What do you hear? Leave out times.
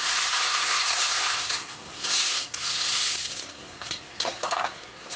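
Water and shellfish poured from a plastic bag into a stainless steel colander.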